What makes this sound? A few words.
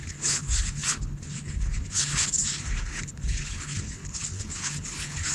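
playing cards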